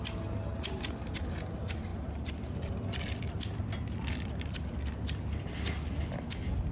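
Hand shears snipping at the branches of a clipped conifer: a quick, irregular series of sharp clicks, about two a second, over a steady low rumble.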